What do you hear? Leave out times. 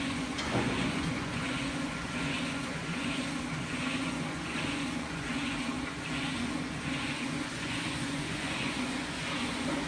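Bridge-type single-head stone polishing machine running, its rotating head working a wet stone slab.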